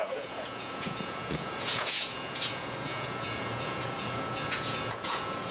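Bascule bridge machinery running in the bridge tender's house: a steady low rumbling hum with a thin, steady high whine, broken by two sharp clanks, about two seconds in and about five seconds in.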